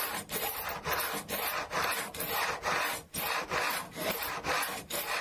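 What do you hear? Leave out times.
Fret file set in a wooden block rasping back and forth over the metal fret ends along the edge of a guitar neck, in quick repeated strokes with a few short pauses. The file is taking the new frets down flush with the fingerboard edge and skimming the lacquer off there; the rasp carries on while some fret end is still left to cut.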